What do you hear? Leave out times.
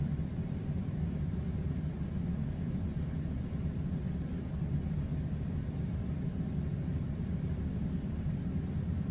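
Air conditioner blowing: a loud, steady low rush of air that does not change.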